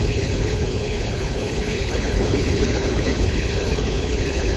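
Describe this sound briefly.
Norfolk Southern SD70ACe locomotive horn: a short blast.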